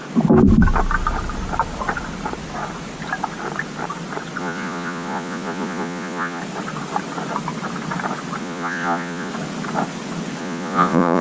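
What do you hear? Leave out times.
Underwater sound of bream and tench feeding head-down on the lake bottom beside the camera.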